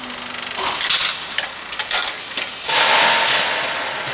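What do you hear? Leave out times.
Automatic hydraulic cold-extrusion press line running: a steady machine hum.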